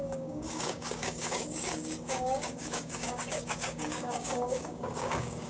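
Scissors cutting open a padded paper mailer, the paper crackling and rustling in quick, irregular crinkles, with a louder crackle shortly before the end.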